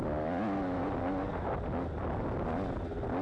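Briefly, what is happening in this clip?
Off-road motorcycle (dirt bike) engine being ridden hard, its pitch rising and falling again and again as the throttle is opened and closed, over a steady rumble. Occasional sharp knocks and clatter cut through, a few times across the stretch.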